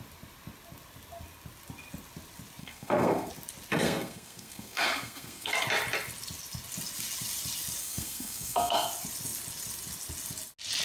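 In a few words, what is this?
frying pan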